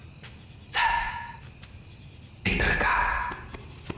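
Two short pitched cries, the first about a second in and the second, longer one near the end.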